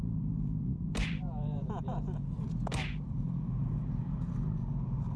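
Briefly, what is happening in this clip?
Motorcycle engine running at a steady cruising speed under heavy wind rumble.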